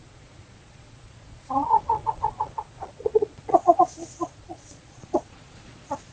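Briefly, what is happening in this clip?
Domestic chickens clucking: two short clucks.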